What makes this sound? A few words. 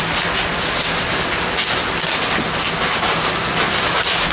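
book pages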